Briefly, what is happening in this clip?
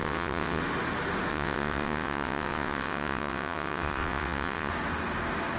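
Steady drone of a fishing boat's engine-room machinery running, a dense even noise over a low hum that holds level throughout.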